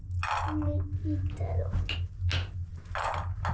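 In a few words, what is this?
nut cracking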